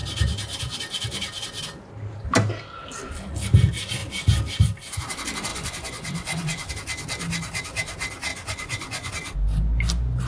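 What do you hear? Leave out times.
A stiff brush scrubbing the rusty metal parts of an old manual knife sharpener in soapy water, in fast repeated strokes with short pauses between bouts.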